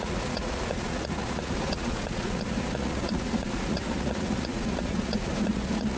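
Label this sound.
turn signal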